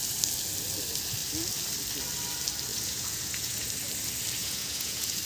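Garden fountain's jets spraying and falling into the basin: a steady hiss of splashing water.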